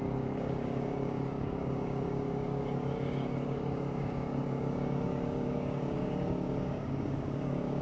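Motorcycle engine running at a steady cruising speed, with wind and road noise on the microphone.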